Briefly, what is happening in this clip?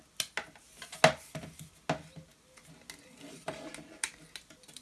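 Handling noises of a plastic ruler and a flat PCI Express power-supply cable being moved and laid out on a wooden desk: scattered clicks, taps and light scraping.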